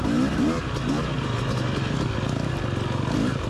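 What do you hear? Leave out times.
KTM 250 dirt bike engine ridden hard through tight woods single track. The revs keep rising and falling as the throttle is opened and closed.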